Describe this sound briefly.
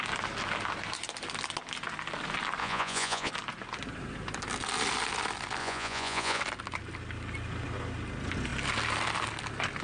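Car tyre rolling over and crushing a pile of plastic disposable lighters, with repeated sharp cracks and snaps over the car's engine running low.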